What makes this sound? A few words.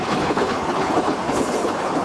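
crossing bell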